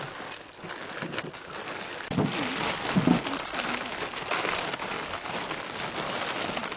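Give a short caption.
Plastic instant-noodle packets crinkling and rustling continuously as several people open them and pull out the noodle blocks and seasoning sachets.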